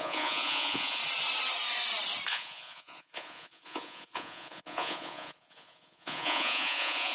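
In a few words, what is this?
circular saw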